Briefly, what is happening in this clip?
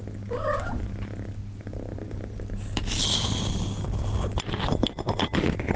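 Persian cats eating close to the microphone.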